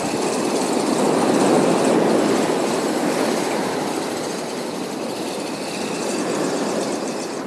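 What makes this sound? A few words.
sea waves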